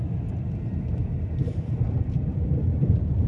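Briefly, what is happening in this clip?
A car driving slowly, heard from inside the cabin: a steady deep hum of engine and road noise, with a few faint clicks.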